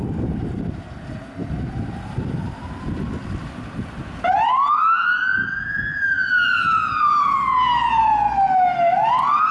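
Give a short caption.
Fire engine siren on a wail.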